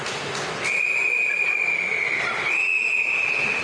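Swim referee's whistle sounding a long, steady blast that steps slightly higher in pitch partway through, over the general hum of the pool hall. This is typical of the long whistle that calls swimmers up onto the starting blocks before a race.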